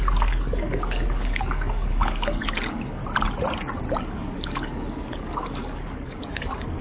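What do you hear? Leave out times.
Kayak paddling.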